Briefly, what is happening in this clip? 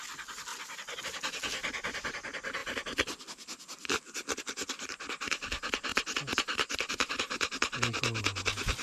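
A dog panting hard close to the microphone.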